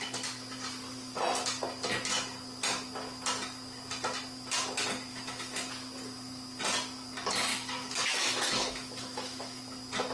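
Small irregular clicks and scrapes of screws being threaded by hand into the cooling fan's mounting on the amplifier's metal rear panel, with a busier run of scraping near the end, over a faint steady hum.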